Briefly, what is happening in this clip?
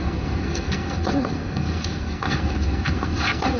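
Tennis ball struck by rackets in a doubles rally.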